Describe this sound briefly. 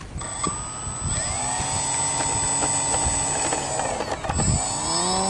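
Radio-controlled Super Cub model plane's motor and propeller whining as it taxis.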